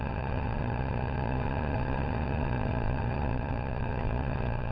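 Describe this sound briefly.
Suzuki V-Strom 650XT's 645 cc V-twin engine running at a steady cruise, heard from on the moving motorcycle. The bike is new and being run in.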